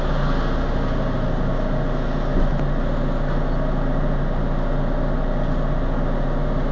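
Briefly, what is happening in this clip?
Mercedes-Benz Citaro G C2 articulated bus idling steadily while standing still, its rear-mounted engine running at an even, unchanging pitch.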